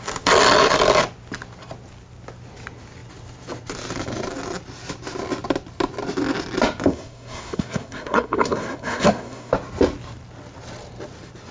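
A strap pulled open with a short rip about half a second in, then a styrofoam packing shell scraping and rubbing, with several sharp creaks, as it is worked up and lifted off.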